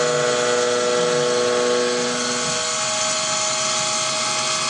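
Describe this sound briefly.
CNC gantry mill cutting aluminium with an end mill under flood coolant: a steady, many-toned spindle and cutting whine over a hiss.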